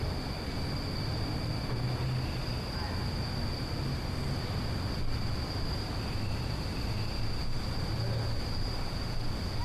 Cra., Medellín, Belén, Medellín, Antioquia, Colombia - Noche
Un parqueadero casi sin vehículos, podría ser porque los dueños de estos bienes se encuentran
horrorizados por el mugre y suciedad que causa la caída de material orgánico por parte del bosque
que se encuentra al lado izquierdo de la foto.